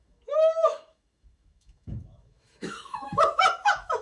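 A woman's wordless reaction to tight new heels pinching her toes: a short rising 'ooh' about half a second in, then near the end a rapid burst of short, breathy, laugh-like sounds.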